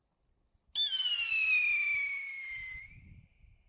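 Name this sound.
firework rocket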